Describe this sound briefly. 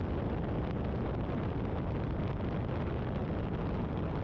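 Light aircraft in flight heard through a camera mounted on the outside: a steady, unbroken rush of wind on the microphone mixed with engine noise.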